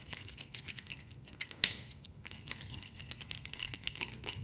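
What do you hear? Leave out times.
A thin pick scraping and digging pressed eyeshadow out of a small plastic toy makeup palette: a run of small scratches and light clicks.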